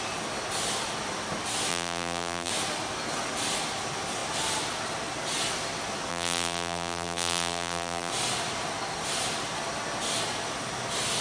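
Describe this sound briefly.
Beer bottling line running.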